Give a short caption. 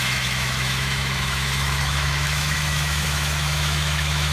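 Polaris Ranger diesel UTV on rubber tracks, its diesel engine running steadily under load as it crawls through snow.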